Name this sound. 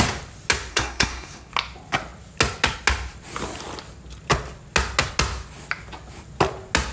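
tapping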